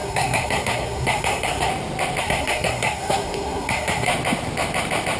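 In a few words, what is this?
airsoft gun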